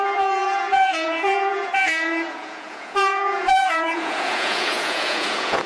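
Electric locomotive of a passenger train sounding its horn repeatedly as it approaches, alternating between a higher and a lower note. The coaches then rush past close by, and the horn sounds once more near the end.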